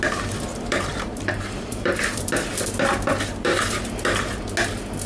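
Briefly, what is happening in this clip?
A kitchen utensil scraping thick, wet vegetable batter out of a plastic mixing bowl.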